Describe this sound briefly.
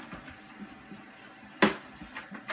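Multifunction printer printing.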